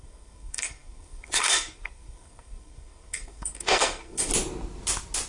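Small metal parts of a motorcycle ignition lock clicking and clattering as the lock is taken apart by hand: the wafer cylinder comes out of its housing and the loose screws are dumped. There is a sharp clack about a second in, another about three and a half seconds in, then a quick run of small clicks near the end.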